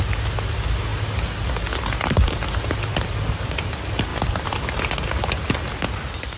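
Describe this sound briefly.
Scattered raindrops tapping on a tarp and the surrounding leaves: irregular light ticks over a low steady rumble.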